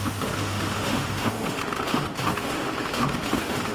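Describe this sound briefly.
Horizontal flow wrapping machine running, a steady mechanical clatter of many quick metallic clicks and clinks.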